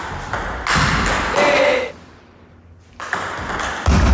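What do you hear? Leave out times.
Table-tennis rally.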